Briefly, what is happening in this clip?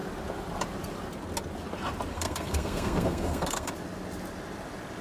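A Jeep's engine running at low speed as it crawls over a rutted, rocky dirt trail, a steady low hum with scattered knocks and rattles from the body and suspension over the bumps.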